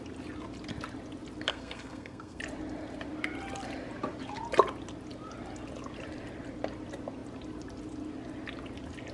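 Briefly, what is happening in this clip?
Spoon stirring a thin, liquidy chili in a pot: soft wet sloshes and drips with scattered light clicks, over a steady low hum.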